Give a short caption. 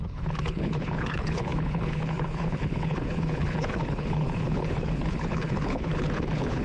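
Riding noise from a mountain bike descending dirt singletrack.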